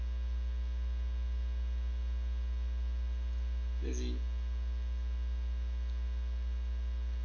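Steady electrical mains hum with a ladder of overtones, loud in the low end and running unbroken. A short voice sound comes about four seconds in.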